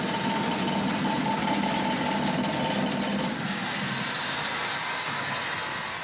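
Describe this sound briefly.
120-volt electric squirrel-cage blower fan on a homemade drywasher running at speed: a steady high tone over a rush of air, with the chain-hung shaker box rumbling and shaking.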